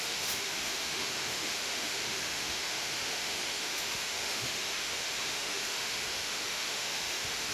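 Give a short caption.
Steady rain falling, an even hiss with no break.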